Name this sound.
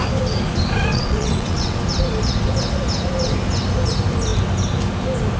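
birds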